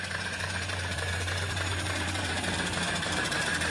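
Home-built cast-iron vertical steam engine (3-inch bore, 3-inch stroke) running under steam: a fast, steady chuffing rhythm from the exhaust over a continuous hiss of steam. It grows gradually louder toward the end.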